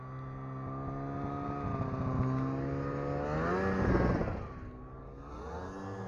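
Snowmobile engine running under throttle as it drives past close by. It grows louder, rises in pitch as it passes about three and a half seconds in, then drops in pitch and fades as it moves away.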